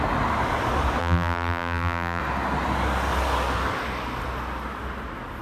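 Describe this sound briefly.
A car passing along the street.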